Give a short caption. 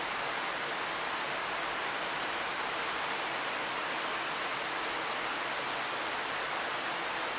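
Duf waterfall pouring down a narrow rock cleft: a steady rush of falling water.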